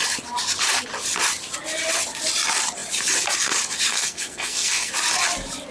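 Cardboard trading cards being thumbed through one by one from one hand to the other: soft irregular flicks and rustles of card sliding over card, a couple each second, faint.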